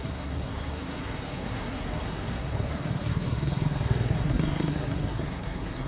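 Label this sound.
traffic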